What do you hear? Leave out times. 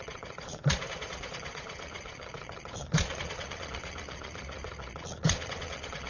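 Model RLE stationary engine running hit-and-miss.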